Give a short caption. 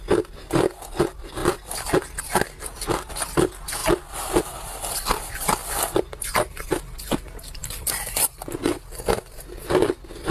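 Crushed ice being chewed and crunched between the teeth, close to a clip-on microphone.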